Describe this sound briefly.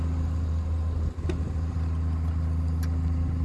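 A vehicle engine idling steadily close by.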